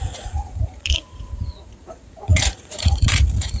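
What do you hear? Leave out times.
Sparse sharp clicks and short scrapes of lead pellets being handled: fingers picking pellets out of a metal tin and pressing them one by one into an air rifle's 10-shot rotary magazine.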